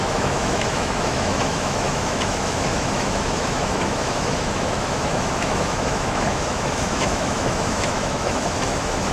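Steady rush of heavy rain and tyre spray heard from inside a moving car on a wet freeway, with scattered sharp ticks.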